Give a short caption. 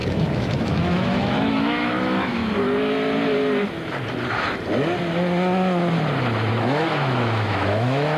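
Opel Manta rally car's engine revving hard, its pitch repeatedly climbing and dropping as it accelerates and lifts off.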